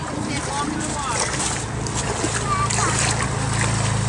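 Honda ATV engine running in river water, with water splashing around it; a steady low engine drone grows stronger in the second half. Shouting voices call out over it.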